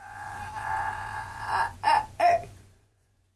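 A child's voice giving one long, high, drawn-out wail, then two short loud cries about half a second apart.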